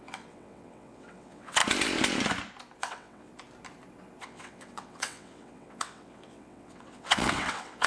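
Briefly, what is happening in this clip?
Stihl MS271 two-stroke chainsaw running.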